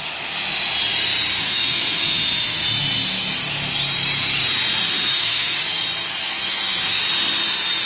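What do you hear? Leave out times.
Electric rotary polisher with a wool buffing pad running against a car door's paint: a high whine that wavers as the pad is pressed and moved, over the hiss of the pad rubbing, while it buffs scuff marks out of dull paint.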